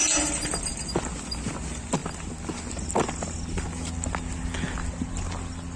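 A brief loud hiss at the very start that cuts off within a moment, then faint outdoor quiet with a few scattered soft knocks and a faint low steady hum.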